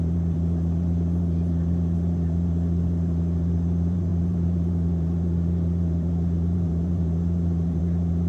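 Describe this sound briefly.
Passenger plane's engines droning inside the cabin: a loud, steady low hum with an even pitch.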